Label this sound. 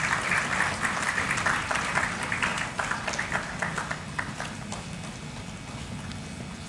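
applause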